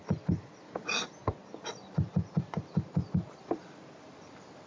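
Kitchen knife chopping on a cutting board, mincing garlic by hand: a quick run of sharp knocks, about four a second, with a brief scrape about a second in. The chopping stops a little over a second before the end.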